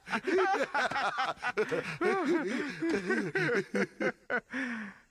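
A voice laughing in a long, rapid run of chuckles, each rising and falling in pitch, trailing off near the end.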